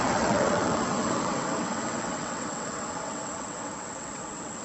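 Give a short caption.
Outdoor forest ambience.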